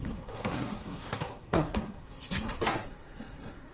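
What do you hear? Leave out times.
Irregular knocks and thumps, about half a dozen, from handling and striking the box truck's wall panels during the door cut-out work.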